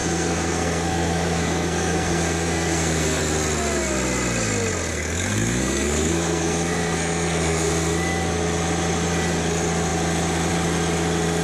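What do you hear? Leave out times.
John Deere 1025R compact tractor's three-cylinder diesel engine running steadily at a high, even speed.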